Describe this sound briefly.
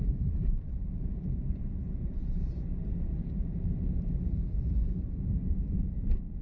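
Steady low rumble of a moving vehicle's engine and tyres on the road, with an occasional knock from a bump.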